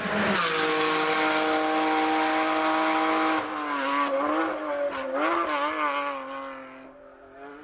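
Porsche 718 Cayman GT4's naturally aspirated flat-six passing close at high revs, the pitch dropping as it goes by, then holding a steady high note. A little over halfway it lifts off and blips through several downshifts under braking, then fades away.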